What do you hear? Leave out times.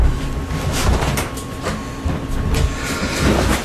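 A few soft knocks and bumps.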